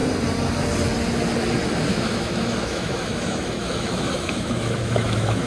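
Small fishing boat's engine running with a steady low hum as the boat comes in toward the rocks, over the wash of waves and wind.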